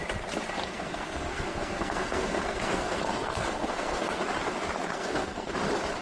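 Fat-tire off-road e-bike rolling down a rough dirt trail: a steady noise of tyres and wind with frequent knocks and rattles from the bike, whose front fork the rider says clatters.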